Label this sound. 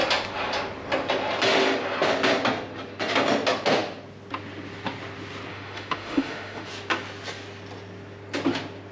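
drip tray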